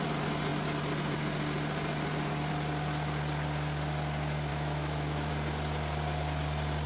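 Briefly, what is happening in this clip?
TimberKing 2020 bandsaw sawmill's engine running steadily at constant speed as the saw head travels back along the bed after a cut.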